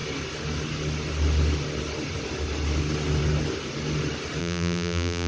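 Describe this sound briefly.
A low mechanical hum over a steady hiss, swelling and easing several times.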